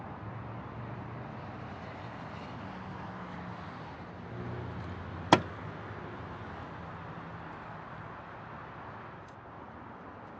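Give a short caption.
Ferrari 360 Modena's 3.6-litre V8 idling steadily through its stock exhaust.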